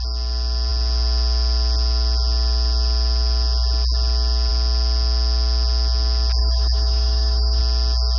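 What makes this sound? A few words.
electrical hum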